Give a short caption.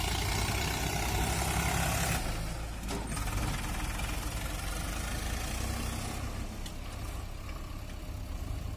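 Swaraj 744 XT tractor's three-cylinder diesel engine running steadily under load as it pulls a trolley heaped with sand.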